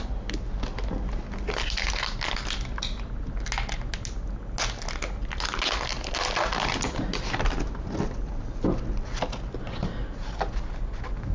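Foil Pokémon TCG booster pack being torn open and crinkled, in two bursts, the longer and louder one in the middle. Fainter rustles and clicks of the cards being handled follow near the end.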